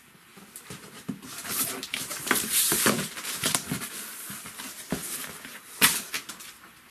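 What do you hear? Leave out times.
Cardboard shipping box being opened by hand: packing tape tearing and cardboard flaps scraping and rustling, in irregular crackling bursts with short sharp clicks.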